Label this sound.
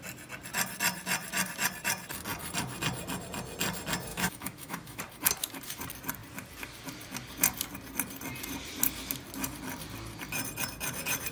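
rust scraping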